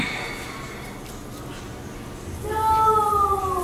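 A woman's long, drawn-out whimpering "nooo" that slowly falls in pitch, a pained reaction to the sting of 30% glycolic acid on her face. A brief short vocal sound comes just as it begins.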